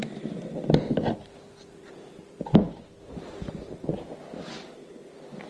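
A Garmin GPS battery pack being pulled out of its plastic charging cradle and set down on a bench: a series of plastic clicks and knocks, the loudest about two and a half seconds in, followed by softer handling rustles.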